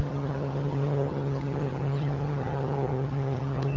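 FPV quadcopter's motors and propellers humming steadily in flight, with a low rumble of wind on the microphone.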